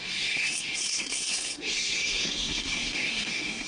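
Spinning reel being cranked while a hooked perch is played in on a bent spinning rod, the fish splashing at the surface near the end.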